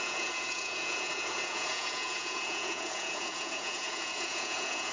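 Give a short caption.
4x36 belt sander running steadily with a high whine, a bowl gouge held against its 120-grit belt being ground to sharpen it.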